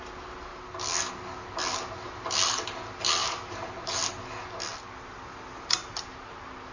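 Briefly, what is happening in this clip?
Hand ratchet wrench clicking in short runs as bolts on a front sway bar's bushing bracket and end link are tightened.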